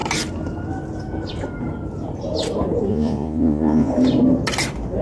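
Eating from a plate: a spoon clinks sharply against the plate a couple of times, with chewing in between. Birds give a few short, falling chirps.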